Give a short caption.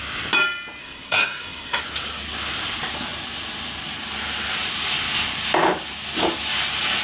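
Shredded salt cod going into a pot of hot oil with fried onion and garlic and sizzling, stirred with a wooden spoon.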